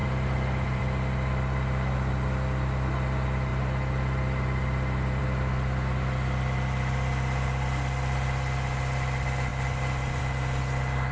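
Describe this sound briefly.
Inboard engine of a wooden fishing boat running steadily at a constant speed, a deep even drone with an overtone hum.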